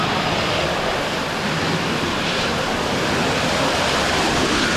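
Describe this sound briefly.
Jet engines of a Japan Airlines Airbus A350-900, twin Rolls-Royce Trent XWB turbofans, running as the airliner rolls along the runway: a steady rushing rumble.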